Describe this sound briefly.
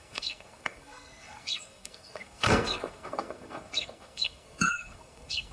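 Birds chirping in quiet outdoor air.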